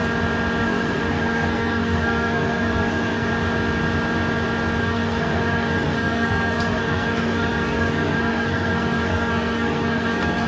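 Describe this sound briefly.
Steady electrical hum made of several held tones, with faint scattered clicks of a computer keyboard being typed on.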